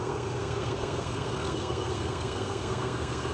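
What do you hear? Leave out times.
Heavy diesel locomotive engine running loudly.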